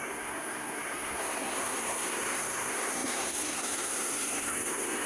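Steady hiss of car tyres on a wet, flooded road, swelling to a peak about four seconds in as a vehicle passes close by.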